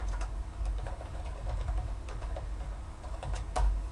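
Typing on a computer keyboard: a run of quick key clicks, with one sharper click near the end, over a low steady hum.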